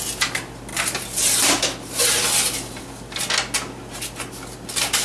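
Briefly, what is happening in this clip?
Paper wrapping being peeled and torn off a tube of refrigerated orange Danish roll dough, rustling in several bursts.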